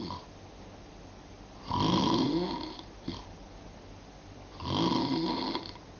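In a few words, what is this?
snoring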